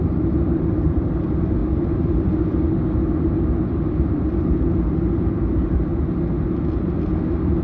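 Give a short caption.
Steady engine and tyre-on-road rumble heard from inside a car cruising on a motorway, unchanging throughout.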